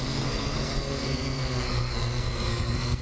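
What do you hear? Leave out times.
Parrot AR.Drone 2.0 quadcopter's motors and propellers whining steadily while it hovers, heard from the camera mounted on the drone. The pitch wavers up and down as the motors adjust.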